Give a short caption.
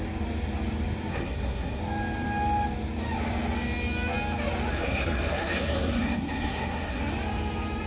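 Heavy diesel engines of a Shantui DH17 bulldozer and a crawler excavator running steadily.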